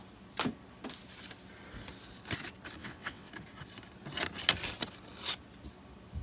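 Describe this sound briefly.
Compact discs and their cardboard sleeves being handled: scattered clicks, scrapes and rustles as a disc is swapped in and out of its sleeve.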